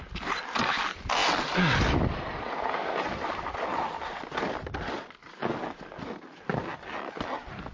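Skis scraping and sliding over wind-compacted snow, with wind buffeting the microphone, in uneven rushes of noise broken by short scrapes and knocks; the loudest rush comes about two seconds in.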